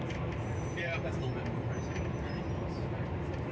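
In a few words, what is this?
vehicle engine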